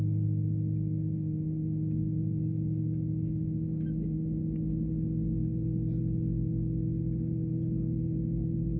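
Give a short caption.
Airliner's jet engines heard inside the passenger cabin while taxiing: a steady low rumble with a few steady droning tones.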